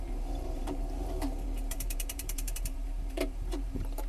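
A cooler motor's end cover and stator being fitted together by hand: light knocks as the parts meet, and a quick even run of about a dozen clicks near the middle.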